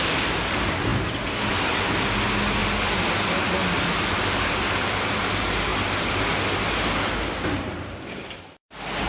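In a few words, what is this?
concrete pump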